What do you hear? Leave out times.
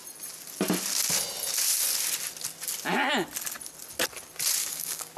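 Dry brushwood branches rustling and crackling as they are pulled from a pile, in several bursts with sharp snaps.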